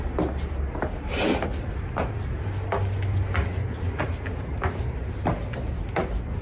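Footsteps climbing tiled stairs, a sharp step about every two-thirds of a second, over a low steady hum.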